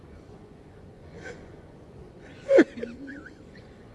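A man choked up with emotion, a single short sob-like gasp about two and a half seconds in that falls sharply in pitch and trails into a brief low sound. Otherwise quiet room tone.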